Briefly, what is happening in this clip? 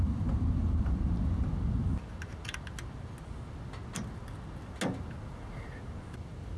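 Steel roller chain clinking and jangling as it is handled by hand, with scattered sharp metallic clicks.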